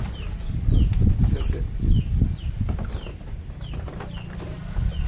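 A bird chirping over and over, short falling chirps about twice a second. Under it are low bumps and rustling as a cardboard carton of bottled water is handled into a woven plastic cart box.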